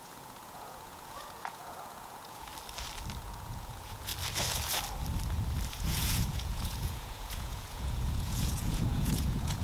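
Wind buffeting a microphone's furry windscreen: a low, uneven rumble that builds up about two and a half seconds in, with a few brief rustles on top.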